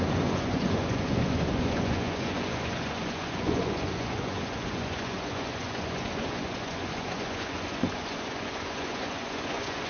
Lyon, Rue Neyret, on a rainy day
Tech Note : Sony ECM-MS907 -> Minidisc recording.
Lyon, France